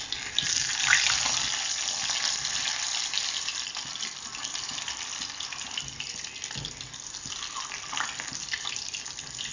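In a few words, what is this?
frying oil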